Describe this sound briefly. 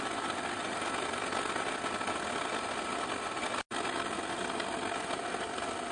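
Milling machine spindle running with a fine engraving bit cutting copper-clad circuit board: a steady machine sound with several held tones.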